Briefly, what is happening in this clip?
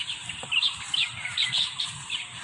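Small birds chirping in many short, quick high calls, over a low steady background rumble.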